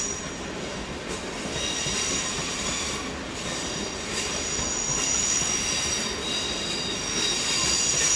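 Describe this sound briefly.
Steel wheels of a slowly moving double-deck passenger train squealing on curved track and points, a high whistling screech that comes and goes in repeated waves over the low rumble of the rolling train.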